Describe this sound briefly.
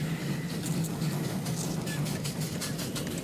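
5-inch-gauge ride-on model train running on its track.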